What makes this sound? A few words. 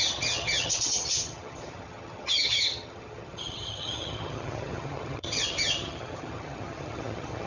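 parakeet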